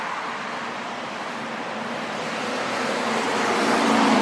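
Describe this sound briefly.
Traffic noise: a steady rolling rush that swells and fades.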